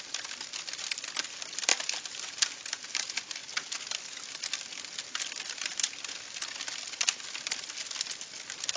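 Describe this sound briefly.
Campfire of burning firewood crackling, with many quick, irregular sharp pops over a steady hiss.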